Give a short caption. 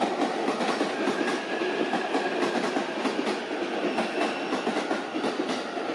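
Electric train slowing down: several whining tones fall steadily in pitch as it brakes, over rattling and squealing wheels.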